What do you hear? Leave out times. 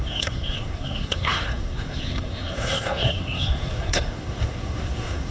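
Leaves rustling, with a few sharp snaps and clicks as small fruits are picked by hand off a leafy branch.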